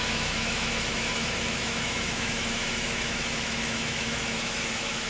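Horizontal milling machine running, a steady hum with hiss, with no cutting heard; the sound starts to fade out near the end.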